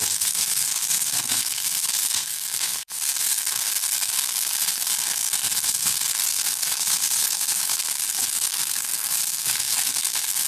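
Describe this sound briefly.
Sliced onion rings sizzling in a hot nonstick frying pan.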